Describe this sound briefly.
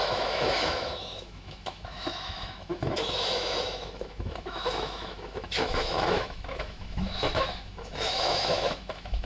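A balloon being blown up by mouth.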